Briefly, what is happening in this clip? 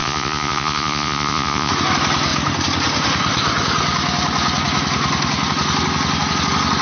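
Single-cylinder diesel engine of a công nông two-wheel tractor running steadily under way, with a fast, even chugging beat.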